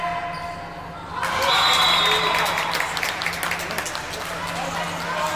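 A volleyball rally in a gym: ball hits and bounces, with voices throughout. About one and a half seconds in it gets suddenly louder, with players shouting and spectators cheering as a point is won.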